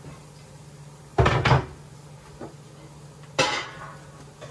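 A wooden cutting board knocking against a stainless steel cooking pot as garlic is scraped into it: a quick cluster of two or three loud knocks about one and a half seconds in, then a single sharper clank with a short ring about two seconds later.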